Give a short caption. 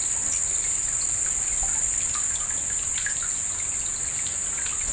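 Hot-spring water trickling from a pipe into a concrete bathing pool: a steady hiss of running water with a few scattered drips and small splashes.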